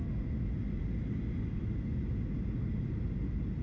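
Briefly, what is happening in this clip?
Boeing 737-800 cabin noise heard from a window seat behind the wing: the CFM56-7B engines and airflow making a steady low rush with a thin high whine above it, as the jet descends toward landing.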